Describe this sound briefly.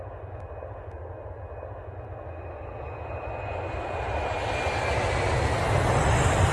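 Jet airliner engines growing steadily louder as the plane approaches and passes.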